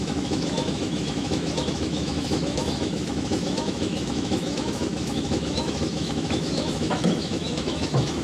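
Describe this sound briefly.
Steady machinery noise with continuous clatter and rattling.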